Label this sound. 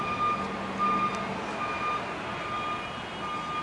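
reversing alarm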